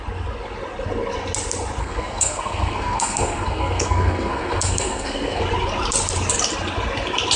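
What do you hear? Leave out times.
Flour-coated boiled elbow macaroni deep-frying in hot oil: a steady sizzle with frequent sharp crackles and pops, from the moisture left on the pasta boiling off.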